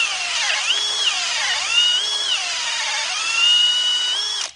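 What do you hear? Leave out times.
A drill with a hollow core bit boring out the lead intercell connector posts of an industrial battery.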